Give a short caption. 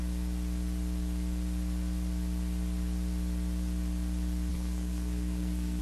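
Steady electrical mains hum with a faint hiss, unchanging throughout: the background noise of an otherwise silent soundtrack.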